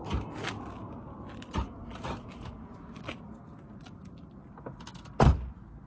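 Minivan driver's door shut with a solid thump about five and a half seconds in, after a few lighter knocks and clicks as someone gets out and handles things at the open door.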